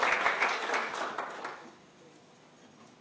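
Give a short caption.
Roomful of people applauding.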